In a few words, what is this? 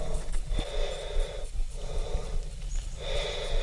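breathing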